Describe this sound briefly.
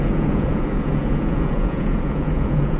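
Steady rumble of a car's engine and tyres on the road, heard from inside the cabin while driving.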